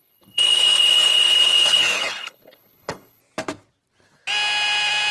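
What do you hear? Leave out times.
Power drill drilling holes in a solar junction box enclosure for conduit and PV wire fittings: the motor runs in three spurts with a steady whine.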